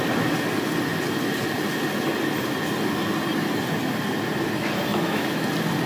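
Steady mechanical rumble and hiss of background room noise, with a faint constant whine throughout and a single light click about four and a half seconds in.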